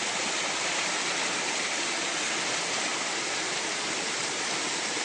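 A spring gushing strongly out of a hillside and pouring over rocks in a steady rush of water. The outflow is newly burst from the ground.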